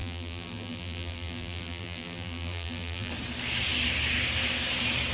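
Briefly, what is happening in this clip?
Kato N-scale D51 steam locomotive model passing close by on its track.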